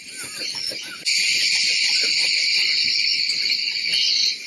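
Insects shrilling in a steady, high-pitched chorus. One grows much louder about a second in and drops back near the end, over a soft rustle of citrus branches and leaves as fruit is picked by hand.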